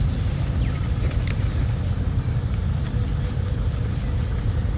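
Outdoor forest ambience: a steady low wind rumble on the microphone, scattered light clicks and rustles, and a couple of faint short chirps about one and a half seconds in.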